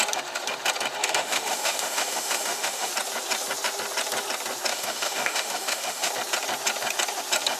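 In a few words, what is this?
sewing machine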